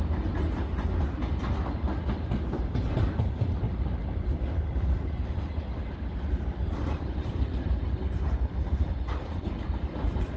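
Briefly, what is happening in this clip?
Freight wagons of a long container train rolling past, with a steady heavy rumble and the clickety-clack of wheels over rail joints.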